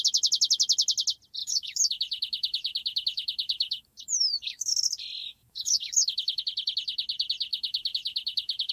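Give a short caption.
Male weaver (manyar) singing.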